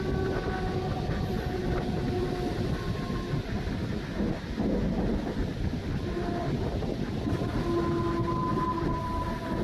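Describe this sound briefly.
Mumbai suburban electric local train running, heard from its open doorway: a steady rumble of wheels on rails.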